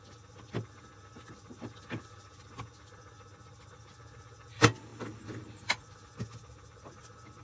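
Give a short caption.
Irregular sharp metallic clicks and knocks from steel kingpin and stub-axle parts being handled and worked by hand, over a steady low machine hum.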